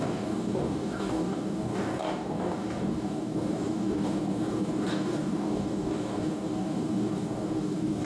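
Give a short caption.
A steady low hum, with a few faint scattered clicks and knocks.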